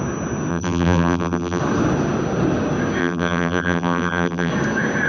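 New York City subway train running along the track: a steady rumble of wheels and motors that grows louder and brighter about half a second in.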